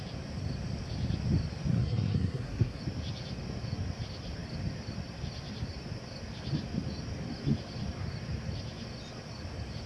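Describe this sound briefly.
Night insects chirping in a steady pulsing rhythm, over a low rumble that swells and fades.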